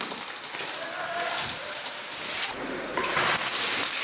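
Airsoft electric rifles firing rapid clattering bursts, with a sharp crack near the end.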